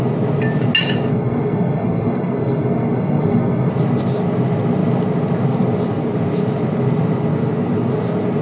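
Kitchen utensils clinking and tapping against cookware and a plastic container while food is packed, with one sharp ringing clink about a second in, over a steady low hum.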